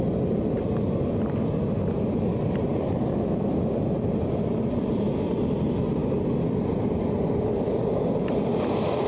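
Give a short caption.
HAL Tejas single-engine jet fighter passing overhead.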